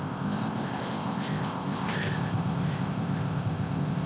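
Insects calling in a steady, unbroken high-pitched drone, with a couple of faint clicks.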